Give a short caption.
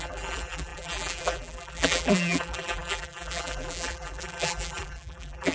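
Clear plastic poly bag crinkling and rustling as it is pulled and torn open by hand, with several sharp crackles.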